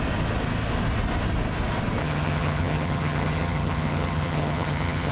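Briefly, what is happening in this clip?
Small utility vehicle's engine running as it drives, its pitch shifting slightly a few times, under a steady hiss of wind and tyre noise.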